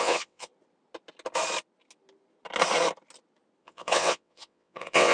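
Cordless drill-driver running in about five short bursts, roughly one a second, backing screws out of a vacuum cleaner's housing.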